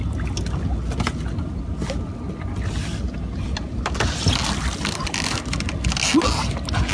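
Splashing at the surface beside a small boat as a hooked redfish is brought alongside and scooped into a landing net, with two louder splashes midway and about two seconds later. Steady low wind and water noise runs underneath.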